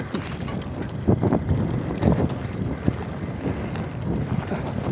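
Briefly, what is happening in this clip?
Mountain bike rattling and clattering down a rough dirt trail, its tyres rolling over dirt, roots and loose stones, with wind buffeting the camera microphone.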